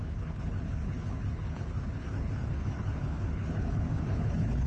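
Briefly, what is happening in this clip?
LLY Duramax 6.6 L V8 turbodiesel in a lifted Chevy Silverado rumbling.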